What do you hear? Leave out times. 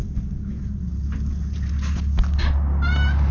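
A cat purring.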